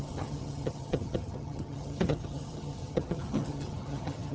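Scattered small clicks and knocks of wire terminals being pushed onto a deep fryer's new on/off switch and of the metal control box being handled, the loudest knock about two seconds in. A steady hum runs underneath.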